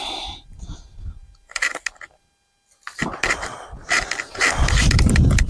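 A long-handled garden tool digging into a straw-mulched bed of soil: crunching and rustling of earth and dry straw, heaviest in the last two seconds as a clod of soil is lifted.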